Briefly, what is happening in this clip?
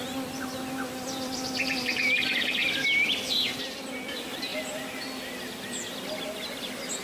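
A flying insect, bee or fly, buzzing with a faint steady hum that drifts slightly in pitch. Birds sing over it.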